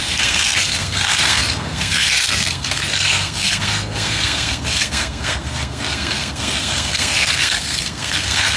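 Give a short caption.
A 12-inch diamond-design concrete hand float scrubbed back and forth over a concrete surface in repeated gritty rubbing strokes.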